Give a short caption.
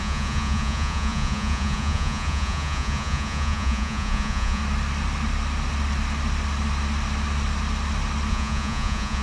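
Small propeller aircraft's piston engine droning steadily in flight, heard from on board.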